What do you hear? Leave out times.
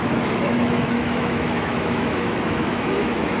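Steady mechanical drone with a faint low hum, and a higher hum that comes and goes.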